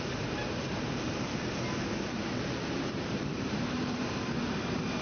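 Steady, loud rumble of heavy vehicles running, with no break.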